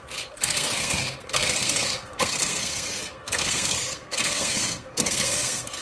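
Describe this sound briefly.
Large wood lathe running, with a hand-held turning tool scraping into the spinning wooden blank. It makes a steady hum under a rasping cut.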